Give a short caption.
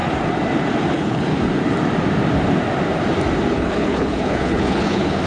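Boeing 747-8F freighter's four GEnx turbofans running at taxi power, a loud steady jet noise that holds level throughout.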